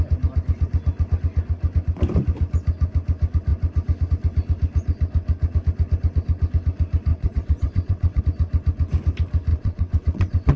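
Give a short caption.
A four-wheeler (ATV) engine idling with a steady, even pulse, with a few brief knocks over it.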